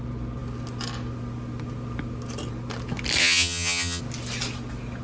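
A brief crunchy rattle of small plastic building-block pieces being handled, about three seconds in, over a steady low electrical hum.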